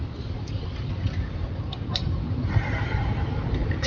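Steady low hum of room noise with a few small clicks, and a faint murmur of voices near the end.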